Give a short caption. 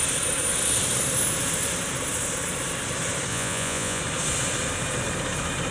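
Bell 430 helicopter running on the ground with its twin turboshaft engines and rotor turning.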